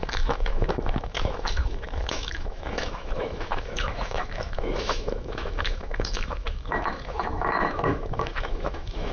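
Close-miked chewing and wet mouth sounds of someone eating fufu with okra soup, with many short sharp clicks and smacks. A denser, louder patch of sound comes about six and a half to seven and a half seconds in.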